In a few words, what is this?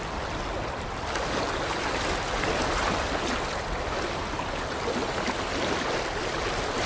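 waves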